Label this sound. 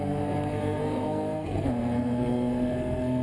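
car engine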